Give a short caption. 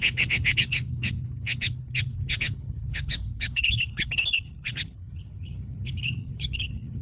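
Sooty-headed bulbul (kutilang) lure recording.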